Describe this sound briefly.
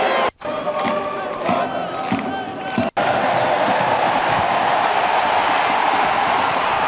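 Football stadium crowd noise, a steady hum of the crowd.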